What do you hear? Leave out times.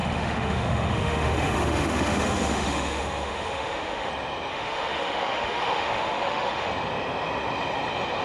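Class 47 diesel locomotive 47828 approaching and passing at speed.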